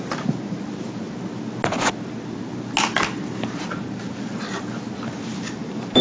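A few light clicks and taps of handling as small objects are moved about, with a quiet room in between. Near the end there is an abrupt switch to a louder, steady outdoor background.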